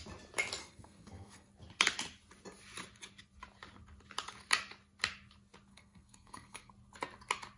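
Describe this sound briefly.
Puzzle pieces being handled and pressed into a jigsaw puzzle board, a run of irregular light clicks and taps with a few sharper knocks.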